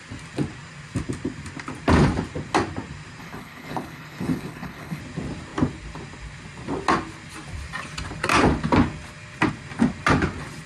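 Mazda 6 plastic front bumper cover knocking and clicking as it is handled and pushed back into place around the new headlights: a string of sharp plastic knocks, loudest about one and a half seconds in and again a little past the middle.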